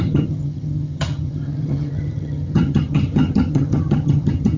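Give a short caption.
A kitchen knife chopping through raw pork belly onto a wooden cutting board.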